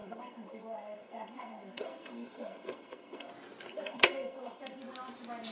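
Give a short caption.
Indistinct background speech from a broadcast runs on throughout.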